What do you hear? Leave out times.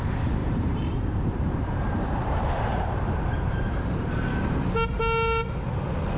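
Motorbike riding over a rough road, its engine, tyres and wind on the bike-mounted camera making a steady low rumble.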